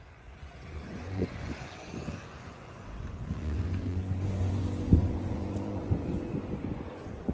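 A motor vehicle engine running with a steady hum that grows louder about two and a half seconds in.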